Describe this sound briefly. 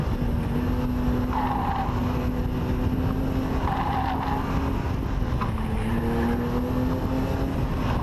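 1998 BMW E36 M3's 3.2-litre straight-six driven hard, its pitch rising and falling repeatedly as the car accelerates and slows for corners. Tires squeal in several spells through the turns.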